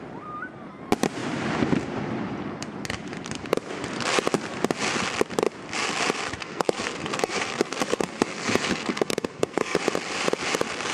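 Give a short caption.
Fireworks display.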